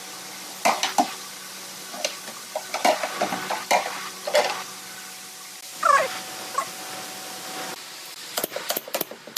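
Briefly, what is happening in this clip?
Pine boards knocked together and set down on a wooden cabinet top, with a few short squeaks.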